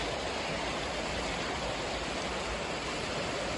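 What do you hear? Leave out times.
Steady wash of sea waves on a rocky shore, an even rushing noise with a low uneven rumble underneath.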